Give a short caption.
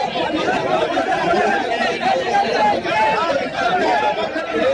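Large crowd of people talking and calling out over one another, a loud, continuous babble of many voices.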